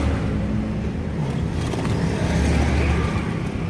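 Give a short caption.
Low rumble of road traffic, swelling and fading as vehicles pass.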